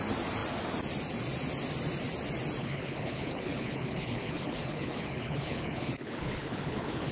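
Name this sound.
river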